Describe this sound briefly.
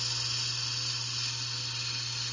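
Wood lathe running with a steady hum while a flat scraper cuts the inside of a spinning horn cup, a steady hissing scrape.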